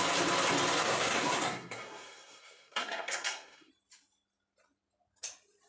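Black domestic sewing machine running steadily as it stitches fabric, stopping about one and a half seconds in. Afterwards come a few short rustles and clicks as the fabric is pulled out from under the needle and handled.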